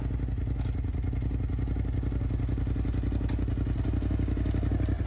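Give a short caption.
Side-by-side UTV engine idling steadily.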